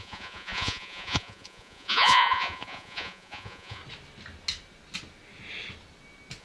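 Kelpie puppy barking at its own reflection in a mirror: one sharp bark about two seconds in, with softer noises and light taps before and after.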